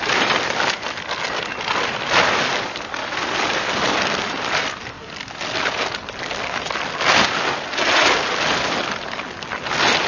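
Fabric of an Excursion 7 tent being lifted, shaken out and dragged over grass, rustling and crinkling in irregular surges, with a few sharper swishes as it is flapped.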